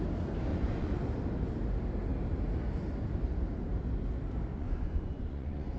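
Low, steady rumble on a subway platform, easing slightly over the seconds.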